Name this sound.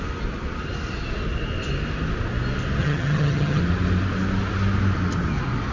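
vehicle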